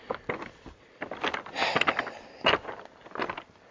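Footsteps crunching up a slope of loose, broken rock, with stones clinking and scraping underfoot at each uneven step. The steps are loudest around the middle.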